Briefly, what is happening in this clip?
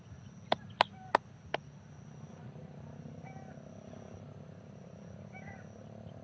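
Frogs and other small animals calling at a lakeside at dusk: a steady low drone with scattered short chirps.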